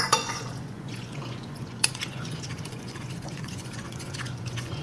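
Metal cutlery clinking against a ceramic plate: one ringing clink just after the start and a sharper click about two seconds in, followed by faint small clicks as noodles are twirled with a fork against a spoon.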